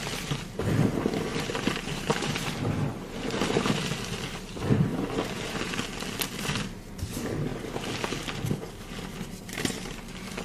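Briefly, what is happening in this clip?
Chalk being crushed and crumbled up close: a steady run of crunching, crackling and sharp snaps.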